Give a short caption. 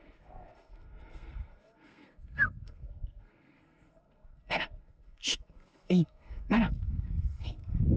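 Footsteps and brush rustling of someone walking through scrubland, with irregular low thumps on the microphone.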